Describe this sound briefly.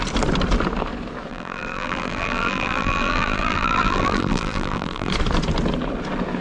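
Sondors e-mountain bike being ridden over a dirt and gravel trail: tyre crunch and rumble with wind on the camera microphone.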